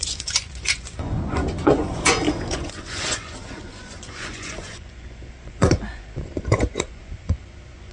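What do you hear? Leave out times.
Irregular clicks and clinks of small hard objects being handled.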